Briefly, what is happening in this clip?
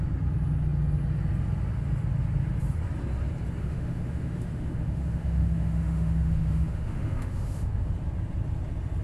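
Truck engine running under light load with tyre and road noise, heard inside the cab while driving slowly.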